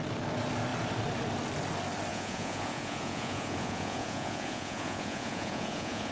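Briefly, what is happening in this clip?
Engines of several minidwarf race cars running on a dirt oval, a continuous mixed drone of small engines.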